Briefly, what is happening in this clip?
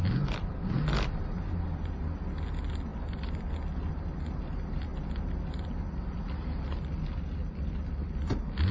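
Plymouth Volaré driving on the road: its engine note rises and falls several times as the car speeds up and shifts, over steady road noise, with a few short knocks along the way.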